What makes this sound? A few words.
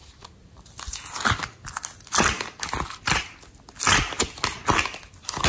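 slime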